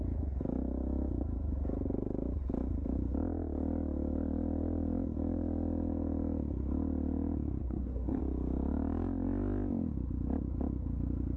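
Suzuki DR-Z400S's 398 cc single-cylinder four-stroke engine through an aftermarket slip-on exhaust, under way with the revs rising and easing off. The pitch dips about nine and a half seconds in, then picks up again. A few knocks and rattles come through.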